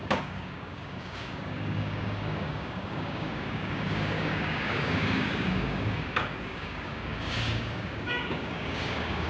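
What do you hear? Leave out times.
Several sharp knocks and clicks of plastic trim and parts being handled in a car's engine bay during wiper cowl removal, over a steady low hum and background noise.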